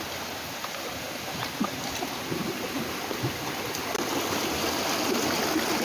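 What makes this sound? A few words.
stream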